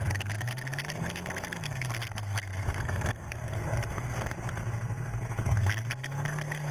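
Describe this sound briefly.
A 250 cc sport quad's engine running at a steady pace.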